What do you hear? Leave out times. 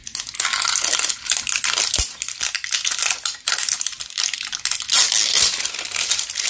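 Plastic shrink wrap being picked at, torn and peeled off a Great Ball tin.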